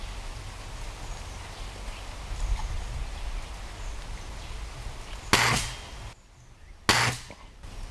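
Spring-piston air rifle firing: three sharp shots about a second and a half apart in the second half, after a stretch of low wind rumble on the microphone.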